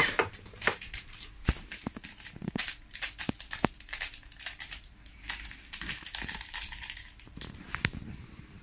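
A LEGO pneumatic air compressor, with EV3 Large Motors driving LEGO pneumatic pumps, whirs and then cuts off just under half a second in as its speed regulator is turned down. After that there are only faint, scattered clicks and crackles.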